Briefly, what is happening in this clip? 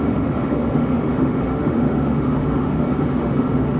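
Casablanca Le Grande ceiling fan running, its motor giving a steady hum and rumble.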